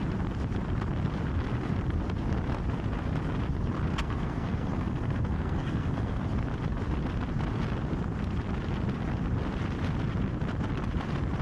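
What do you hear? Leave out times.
Steady, loud wind buffeting the microphone of a phone held out of a moving train's window, over the running noise of the train on the track.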